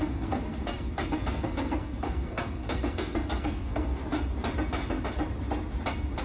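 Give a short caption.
Freight train of covered goods wagons rolling past, steel wheels clattering over the rail joints in a dense run of clicks over a steady low rumble.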